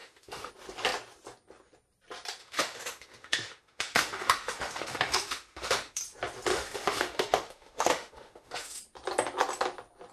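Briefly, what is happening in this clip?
Metal wrenches being handled and laid into their plastic case.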